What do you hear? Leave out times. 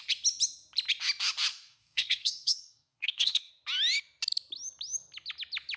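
Caged long-tailed shrike singing an agitated, rapid run of sharp, high, downward-slurred notes in quick bursts.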